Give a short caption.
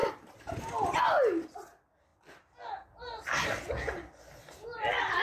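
Boys yelling and laughing without clear words while play-wrestling on a trampoline.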